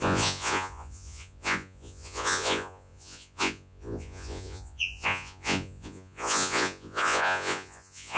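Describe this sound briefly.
Slime being kneaded by hand with soft piped clay worked into it: irregular sticky crackles, clicks and squelchy pops.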